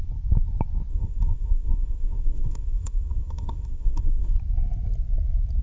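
Ear licking into a binaural dummy-head microphone's right ear: a run of wet mouth clicks and smacks over a constant low rumble of contact with the mic.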